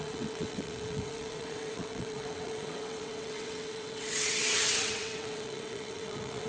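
Light clicks and knocks as a loose steering ball joint is picked up and handled, over a steady hum, with a brief hiss about four and a half seconds in.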